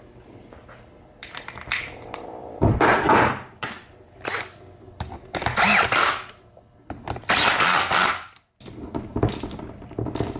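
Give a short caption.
A ratchet wrench and its plugs working on a Borg-Warner T5 transmission's aluminium case as the fill and drain plugs are threaded in and tightened: a string of clicks, clinks and knocks.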